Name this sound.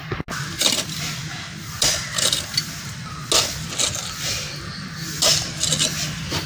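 hoe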